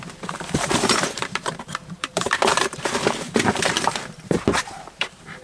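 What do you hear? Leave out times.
A black bag rustling and scraping as snorkel fins and a mask are pushed into it by hand.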